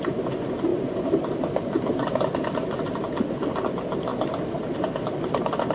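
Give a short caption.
Underwater river ambience: a dense, steady crackling rattle made of many fine clicks.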